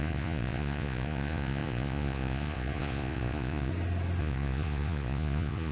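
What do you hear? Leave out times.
A steady low mechanical hum.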